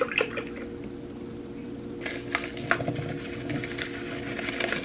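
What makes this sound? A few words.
whisk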